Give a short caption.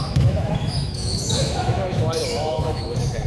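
Live game sound in a reverberant indoor sports hall: a basketball bouncing repeatedly on the court as it is dribbled, with players' voices calling out now and then.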